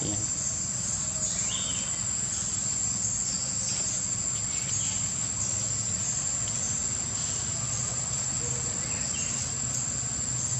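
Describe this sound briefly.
A steady, high-pitched insect drone over a low background rumble.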